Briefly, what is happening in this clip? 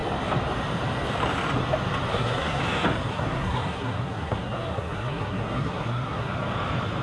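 NER Q6 0-8-0 steam locomotive moving slowly past, with a steady hiss of escaping steam. A few sharp clanks come at irregular moments.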